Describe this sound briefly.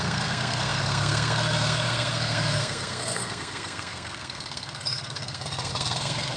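Diesel engine of a John Deere tractor with a Dabasiya front loader running and revving up in several long swells as the loader lifts and dumps soil, with a couple of short clunks between them.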